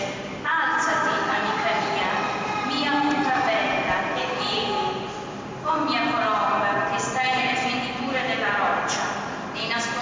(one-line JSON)
{"title": "Altamura BA, Italie - a wedding ceremony", "date": "2015-09-15 11:00:00", "description": "a wedding ceremony in the cathedral of Altamura", "latitude": "40.83", "longitude": "16.55", "altitude": "476", "timezone": "Europe/Rome"}